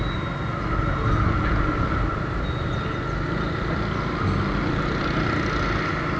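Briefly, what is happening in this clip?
Steady rumble of a vehicle riding along a street, with a steady mid-pitched whine over it.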